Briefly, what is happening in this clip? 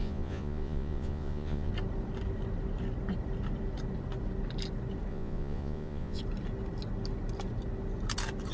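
A person biting into a cheese sub sandwich with shredded lettuce and chewing it.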